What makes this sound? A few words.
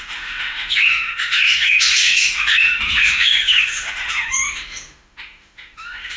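kitten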